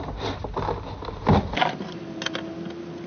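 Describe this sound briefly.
A half-inch wrench and other metal hand tools clinking, knocking and scraping as a bolt in a VW Beetle's interior is worked loose. The sharp knocks are scattered and there are bursts of rattling.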